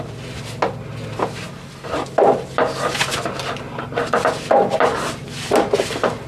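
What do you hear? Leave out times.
Gloved hands stripping the insulation off a green-and-yellow earth bonding cable and handling the wire.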